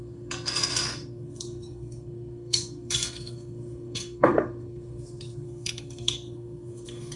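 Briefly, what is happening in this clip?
A plastic measuring spoon handled against a spice jar and a stainless steel mixing bowl while ground cinnamon is measured out.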